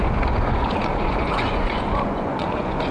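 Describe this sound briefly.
Steady rush of ocean surf around a pier, mixed with wind buffeting the microphone, with scattered light clicks throughout.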